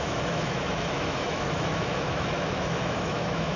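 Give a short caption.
Airbus A320 jet engines running at taxi power as the airliner rolls along a wet runway, a steady jet whine and hiss.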